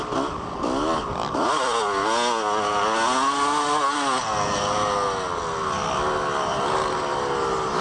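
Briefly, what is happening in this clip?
Dirt bike engine revving hard and falling back over and over, its pitch climbing and dropping with throttle and gear changes as the bike is ridden around a motocross track.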